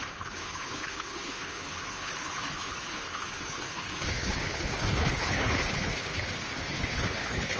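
Typhoon wind and heavy wind-driven rain: a steady rushing noise that turns louder and deeper about three and a half seconds in.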